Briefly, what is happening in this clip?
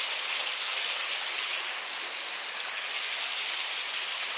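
Small artificial waterfall pouring onto rocks: a steady rushing splash of water that thins briefly a few times.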